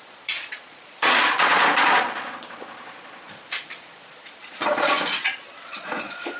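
Metal clatter and knocks from cookware and the metal stove being handled: a sharp click, then a loud rattling clatter that rings briefly a little over half a second in, and another cluster of knocks around four and a half seconds in.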